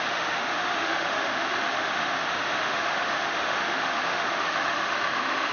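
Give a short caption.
Diesel engine of a New Holland LB75B loader backhoe running steadily while the loader, backhoe and stabilizers are worked, with a few short knocks.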